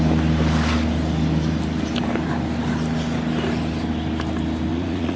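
A steady, low engine hum that holds one pitch throughout, with a few faint clicks on top.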